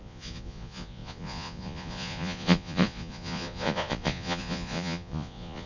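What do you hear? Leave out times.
Metal hand tools and fasteners clicking, clinking and scraping against engine parts in irregular bursts.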